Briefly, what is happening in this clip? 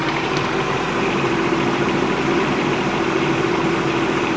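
Bobcat 418 mini excavator's small diesel engine running steadily while the machine digs, its note dipping slightly a few times.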